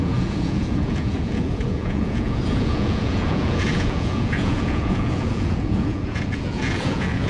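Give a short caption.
Lisbon's number 28 vintage electric tram running: a steady rumble and clatter of steel wheels on the rails.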